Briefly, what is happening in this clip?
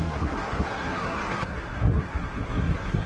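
Strong wind buffeting the microphone in irregular low gusts, over a faint rush of airliner jet engines.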